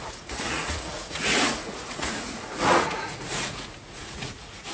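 A man's heavy breathing: several noisy breaths about a second or so apart as he strains on his back, pressing panels up overhead.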